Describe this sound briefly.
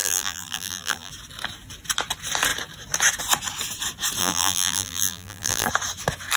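A small 7.5 cm square of origami paper crinkling and crackling under the fingers as it is folded and creased.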